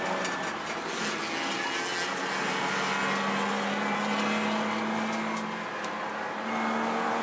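BMW E36 race car's straight-six engine running hard under throttle, heard from inside the cabin; it eases off briefly about five and a half seconds in, then picks up again.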